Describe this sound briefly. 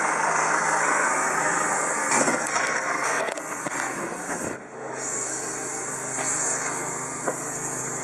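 Manitou MRT 1840 rotating telehandler's turbo diesel engine idling steadily.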